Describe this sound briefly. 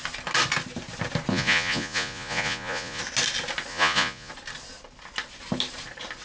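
Handling noise of a rusty cast-iron hand drill: irregular clicks, clinks and knocks as it is lifted, turned and set down.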